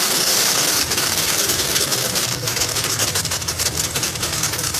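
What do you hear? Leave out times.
Carbureted V8 with a Holley four-barrel carburetor running roughly, its throttle worked by hand at the carburetor so the rumble swells and dips. It is running lean, starved of fuel, and needs the throttle fed to keep going; the owner suspects the carburetor needs adjusting.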